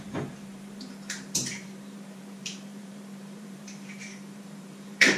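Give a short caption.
Kitchenware being handled: a scattering of sharp knocks and clinks.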